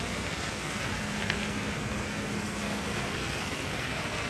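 Fountain jets spraying into a lake, a steady rain-like hiss of water falling back onto the surface.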